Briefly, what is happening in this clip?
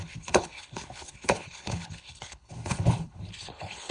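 Bowman baseball cards being flipped one by one through a hand-held stack.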